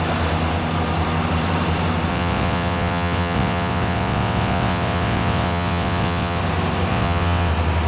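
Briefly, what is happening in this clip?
Several John Deere 55-series tractors' six-cylinder diesel engines pulling under load together while ploughing, their slightly different exhaust notes blending into one steady drone.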